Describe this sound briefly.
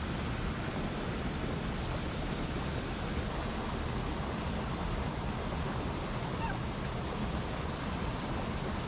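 Small woodland waterfall and stream rushing steadily over rocks into a pool.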